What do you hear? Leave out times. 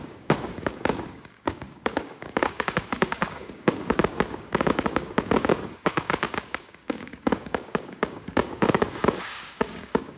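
Fireworks display: a rapid, nearly continuous string of bangs and crackles from aerial shells.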